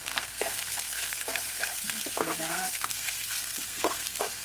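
Cauliflower rice sizzling in hot oil in a nonstick frying pan. A spatula stirs and scrapes through it in repeated short strokes while the last of its water cooks off.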